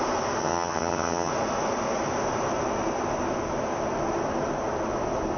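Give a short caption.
Steady roar of an F-16's single turbofan engine and rushing airflow, heard from inside the cockpit during display flight. A high whine sits on top.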